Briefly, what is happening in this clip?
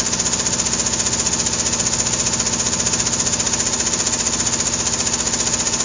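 Tajima multi-head commercial embroidery machine running at speed, its needles stitching in a rapid, steady rhythm.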